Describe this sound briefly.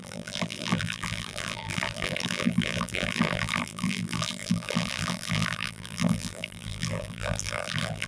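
Syrian hamsters scrabbling about in a plastic bowl.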